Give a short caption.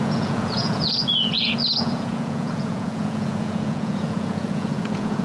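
Small birds chirping in quick runs of short calls over a steady low hum.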